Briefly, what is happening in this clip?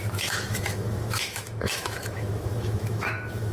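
A spoon scraping and tapping applesauce out of a measuring cup into a ceramic mixing bowl: a string of irregular light clinks over a steady low hum.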